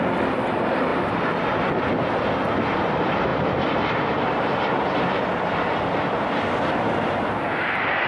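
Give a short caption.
Jet engines of a large wide-body airliner passing close by, a continuous loud rushing noise.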